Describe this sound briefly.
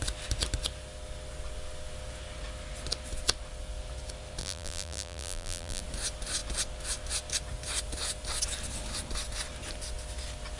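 Fingers pressing and rubbing gold leaf down onto a paper journal page: dense, irregular papery rustling and crinkling with many small clicks.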